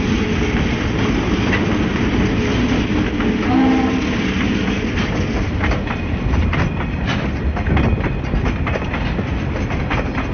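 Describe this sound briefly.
Diesel-hauled milk train of tank wagons passing close by, the wheels clicking over rail joints in an uneven rhythm, with thin high squeals now and then.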